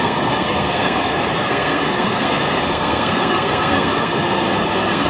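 Bernzomatic hand-held propane torch burning with a steady hiss, its flame heating a brass fuel-injection nozzle clamped in a vise.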